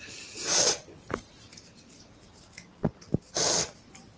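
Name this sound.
sniff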